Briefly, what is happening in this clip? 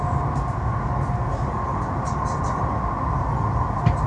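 Running noise of a CRH high-speed train heard inside the cabin: a steady low rumble with a faint, even whine over it.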